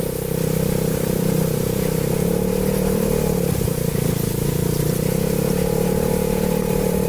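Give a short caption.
2006 Baotian BT50QT-9D scooter's single-cylinder 139QMB four-stroke engine, with a DB Killer exhaust, running at low road speed. Its note wavers slightly.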